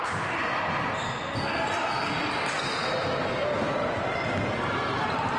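Basketball dribbled on a hardwood gym floor amid a steady din of players and spectators calling out.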